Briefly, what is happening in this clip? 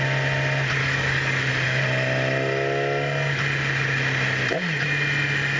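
Yamaha YZF-R6 sport bike's inline-four engine running at road speed, its pitch climbing several times under throttle and dropping back at each gear change, with steadier stretches in between, over rushing wind noise.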